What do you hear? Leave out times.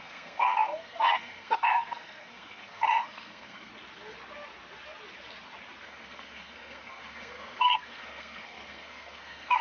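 A dog barking: four short barks close together.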